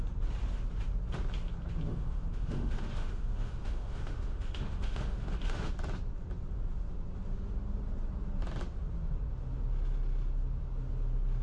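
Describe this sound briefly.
Diesel bus engine and drivetrain heard from inside the moving bus.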